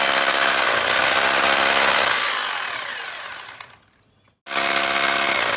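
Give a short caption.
Electric drill with a long bit boring a ring of holes into a plastered wall, run in about five bursts with short pauses between them.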